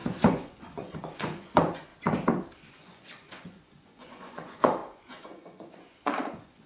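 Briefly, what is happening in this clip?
Large kitchen knife cutting through a big butternut pumpkin on a wooden chopping board: irregular knocks of the blade and the cut pieces against the board.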